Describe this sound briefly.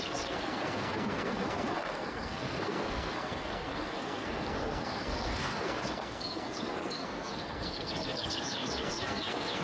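Birds singing in rapid, repeated trills.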